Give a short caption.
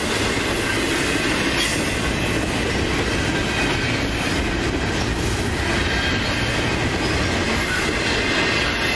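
Double-stack intermodal freight cars rolling past.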